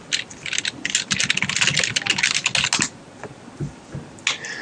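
Typing on a computer keyboard: a quick run of keystrokes for about three seconds, then a few single clicks.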